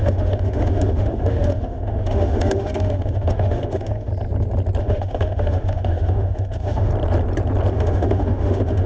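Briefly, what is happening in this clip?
Mountain bike ride on a dirt trail: a steady rumble of wind on the microphone and tyres on the ground.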